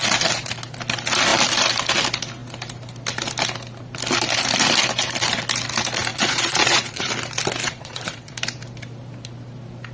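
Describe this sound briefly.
Cardboard packaging and a thin plastic bag holding a power adapter and cable being handled and crinkled, in bursts.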